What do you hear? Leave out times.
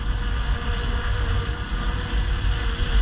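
Small quadcopter drone (DJI Mini 3 Pro) hovering and flying, its propellers giving a steady buzzing whine that drifts slightly in pitch, over heavy wind rumble on the microphone.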